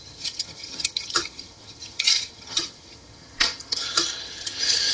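Light clicks and taps from a fence charger's circuit board and capacitor being handled, about eight scattered short knocks with the sharpest a little past halfway, and a faint rustle near the end.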